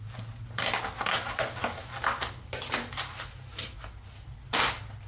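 Paper rustling and knocks as a notebook and a sheet of gasket material are handled and set down on a workbench, a run of clicks and taps, then one sharp slap about five seconds in, the loudest sound. A steady low hum runs underneath.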